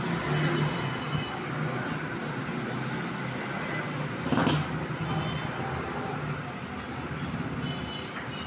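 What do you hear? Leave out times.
Steady background noise.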